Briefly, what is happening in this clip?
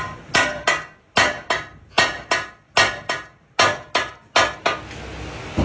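Gas welding torch flame hissing steadily as a crack in an aluminium alloy wheel rim is welded with filler rod.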